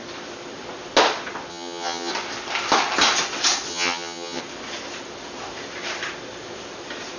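Kitchen handling noises at a counter: one sharp knock about half a second in, then a run of clicks and clatter for a few seconds, with lighter ticks after, over a steady low hum.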